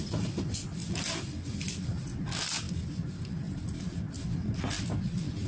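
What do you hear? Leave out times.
Cut flower stems and leaves rustling as they are handled and settled into a glass vase, a few short rustles over a steady low hum.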